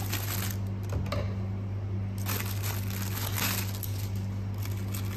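Clear cellophane wrap crinkling and rustling as hands fold it around a block of floral foam, with scissors cutting through it about three and a half seconds in, over a steady low hum.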